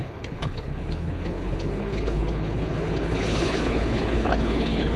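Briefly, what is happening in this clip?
Isuzu NPS truck's diesel engine and road noise heard inside the cab while driving.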